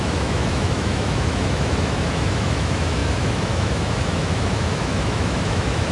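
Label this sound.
waterfall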